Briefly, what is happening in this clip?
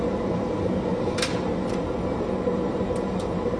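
Steady mechanical hum of glassblowing workshop equipment, with a low drone, and a few light clicks of metal tools against the hot glass.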